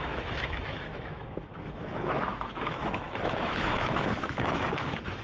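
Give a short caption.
Loose dirt and gravel hissing and scraping under a person sliding fast down a steep scree slope, mixed with rushing wind on the microphone. It swells and fades, and changes abruptly several times.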